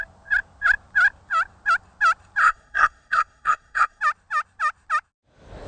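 A turkey yelping: a long, even series of about fifteen calls, about three a second, starting faint and ending about four and a half seconds in.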